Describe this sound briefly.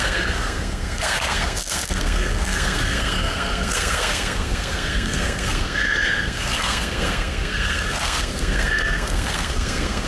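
Boat motors running around the marina.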